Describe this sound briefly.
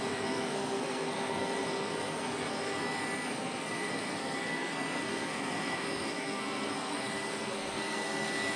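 Hoover SteamVac Widepath upright carpet cleaner running steadily as it is worked across carpet, a constant motor whine over an even rushing suction noise.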